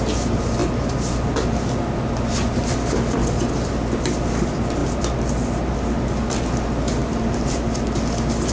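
Leather belt and a leather ammunition pouch being handled and threaded together, a scatter of faint clicks and rustles from the leather and its metal fittings, over a steady low hum.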